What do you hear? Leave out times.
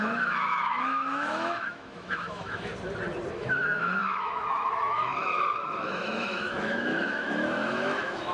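Chevrolet C6 Corvette's V8 revving up and falling back again and again as it is driven hard through an autocross course, with tires squealing through the turns several times.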